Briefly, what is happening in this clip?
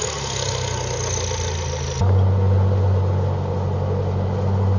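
Aircraft tow tractor's engine running steadily while it moves the Super Guppy.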